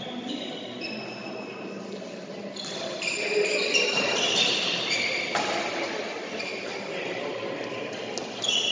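A badminton rally in a large echoing hall: sharp racket strikes on the shuttlecock and repeated high squeaks of court shoes on the sports floor.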